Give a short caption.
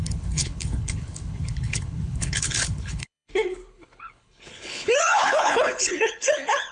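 A cat biting and chewing at a small object held in a person's fingers: rapid crunching clicks over a low rumble.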